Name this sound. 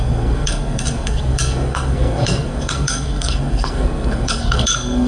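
spoon and bowl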